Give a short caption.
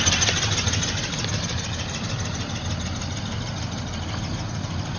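Small electric ornithopter flying overhead: its brushless motor and gear drive give a steady high whine over a low rushing noise of wind on the microphone.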